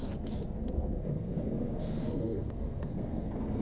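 Boat's outboard motor running steadily at low speed, under wind on the microphone and sea noise, with two short hissy gusts.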